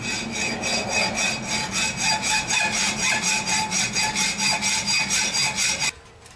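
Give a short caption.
A tool working steel sheet.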